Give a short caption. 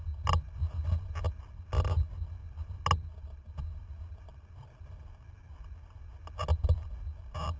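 Wind buffeting the microphone of a camera mounted on a windsurfing rig, a low rumble that swells and eases, with irregular sharp knocks and rattles from the rig and water.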